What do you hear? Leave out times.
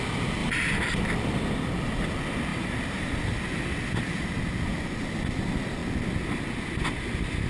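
Steady wash of breaking surf and wind, picked up through a GoPro Hero 2's microphone.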